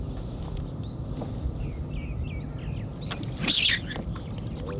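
Small birds chirping, with a few short twittering notes and one louder, harsher call about three-quarters of the way through, over a steady low background rumble.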